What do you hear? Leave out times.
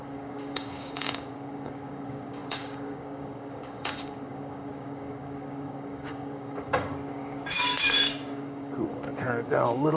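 MIG welder laying short tack and stitch welds on a steel running board panel.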